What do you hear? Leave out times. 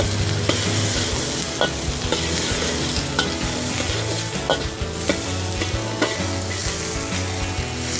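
Vegetables sizzling in a very hot wok while a metal spatula stirs and tosses them.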